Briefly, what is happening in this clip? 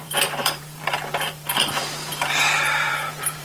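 Small clicks and handling noises from a lamp's socket switch being turned.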